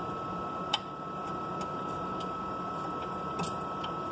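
Small, sparse metallic clicks as a 1.5 mm hex screwdriver is worked in the stage's retaining screws, the clearest about a second in, over a steady faint hum with a thin high tone.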